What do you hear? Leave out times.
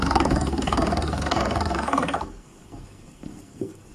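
Hand-cranked chrome pasta machine being cranked, its rollers turning as cannoli dough is fed through on the widest setting, number zero.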